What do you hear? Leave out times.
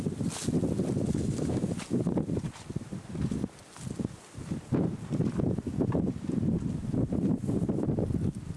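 Wind buffeting the camcorder microphone.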